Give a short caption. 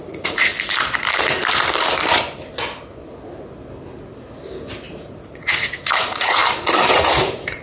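Foil wrapper crinkling and tearing as it is peeled off an umbrella-shaped chocolate bar, in two spells of rustling.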